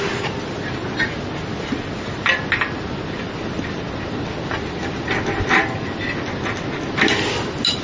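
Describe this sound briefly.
Metal tools and bicycle hub parts clinking and tapping against each other during hub work: scattered light clicks.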